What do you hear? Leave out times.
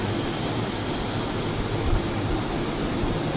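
Steady, even background hiss of room noise.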